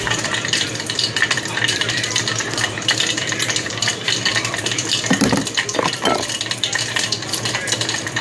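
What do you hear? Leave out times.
Steady kitchen background hiss with a faint low hum.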